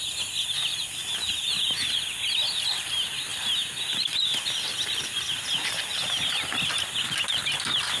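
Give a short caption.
A large flock of day-old chicks peeping continuously, a dense chorus of short high chirps.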